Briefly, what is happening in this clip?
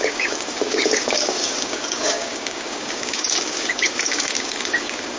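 One-week-old Pekin, Rouen and Swedish Black ducklings peeping faintly off and on in short chirps, with small clicks from their bills at the feeder and waterer.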